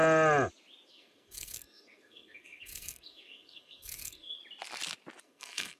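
A cow's moo, falling in pitch as it ends about half a second in. Then quieter bird chirps and a series of light taps and clicks.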